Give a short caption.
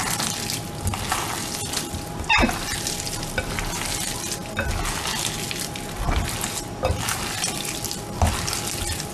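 Hands squishing and kneading thin slices of raw beef in a wet cornstarch-and-soy-sauce marinade in a glass bowl.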